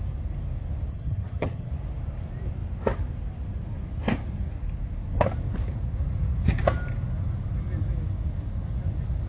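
Staged mock combat: a long-hafted axe and a sword knocking against each other and against a round shield. There are six sharp knocks spread about a second apart, the last two coming in quick succession, over a steady low background rumble.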